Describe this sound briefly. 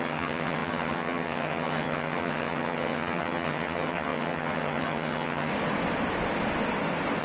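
River water pouring over a low weir and churning in white water below it: a steady, even rush that does not change.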